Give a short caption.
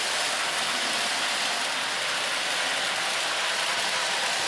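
Model railway train running round a track helix: the steady mechanical whirr of the model 241P steam locomotive's motor and gearing and the wheels rolling on the rails as it hauls a rake of passenger coaches.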